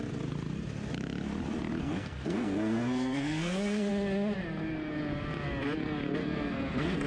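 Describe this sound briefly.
KTM 150 SX two-stroke motocross bike ridden hard, its engine revving up in repeated rising climbs through the gears and dropping back when the throttle is shut.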